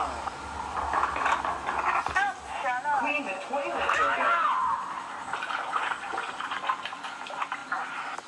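Overlapping voices from two video soundtracks played at once through small tablet speakers, their pitch swooping up and down, the words unclear.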